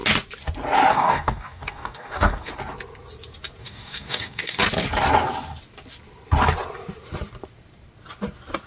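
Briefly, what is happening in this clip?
Blue painter's tape peeled off a holster mold, and the vacuum-formed black plastic sheet handled and flexed.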